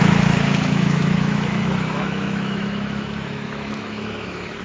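Yamaha Mio J automatic scooter's single-cylinder engine riding past and off down the road on a test ride after a service, its steady note fading over a few seconds. A couple of sharp clicks come at the very end.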